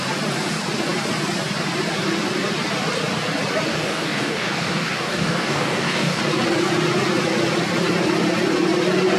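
Steady hiss of outdoor background noise. About two-thirds of the way in, a low steady hum joins it and the sound grows slightly louder.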